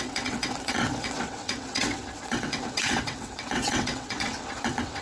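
A metal spoon mashing soft boiled ash gourd pieces in a pot, with irregular scrapes and clinks of the spoon against the pot, about one sharper clink each second.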